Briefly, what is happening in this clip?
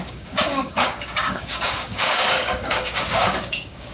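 Large dog shifting about inside a wire crate: scattered soft sounds.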